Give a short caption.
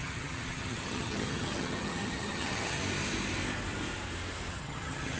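Diesel engine of a LOVOL FR220D crawler excavator idling steadily.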